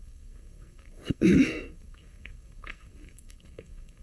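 A man's short vocal sound about one and a half seconds in, then a few faint wet mouth clicks over room quiet.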